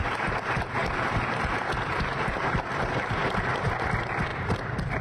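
A large audience applauding, with dense, steady clapping that dies down near the end.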